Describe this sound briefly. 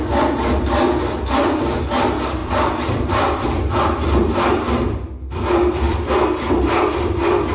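Bow saw cutting through a wooden board with rapid back-and-forth strokes. A couple of short strokes come first.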